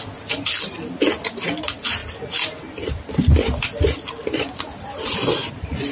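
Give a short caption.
Fingers scraping and mixing rice and dal across a stainless steel plate: a run of irregular sharp clicks and rasps, with soft low thuds of chewing now and then.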